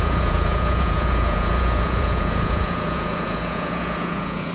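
Trane XR outdoor condensing unit running: a steady hum from the compressor and condenser fan with a thin, steady high tone over it. The low rumble eases off about three seconds in.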